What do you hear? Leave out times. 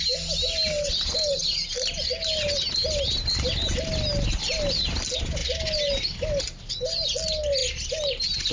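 Eurasian siskins twittering continuously at a feeder, with wingbeats now and then.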